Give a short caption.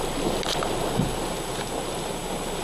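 Heavy rain pouring in a steady downpour, with gusty wind. A few dull thumps and one sharp tap stand out from the rush.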